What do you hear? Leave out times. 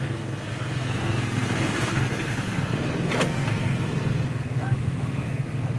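Busy roadside ambience.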